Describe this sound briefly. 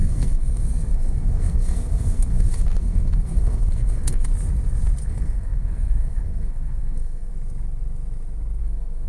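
Car driving on a snow-packed road, heard from inside the cabin: a steady low rumble of engine and tyres.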